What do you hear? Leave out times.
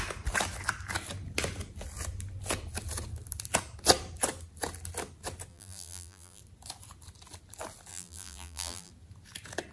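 Soft coloured clay being pulled and scooped out of the compartments of a clear plastic tray by fingers: irregular crackling, tearing and squishing sounds.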